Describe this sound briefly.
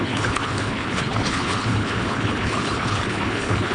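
River water rushing steadily.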